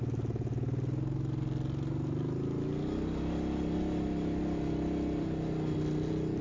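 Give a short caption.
ATV engine running, heard up close from a camera mounted on the quad, its pitch rising and falling with the throttle as it rides.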